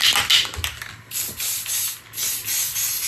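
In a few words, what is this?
spray can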